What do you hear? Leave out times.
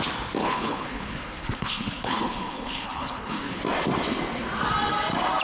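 Tennis ball struck by rackets and bouncing on an indoor hard court during a rally.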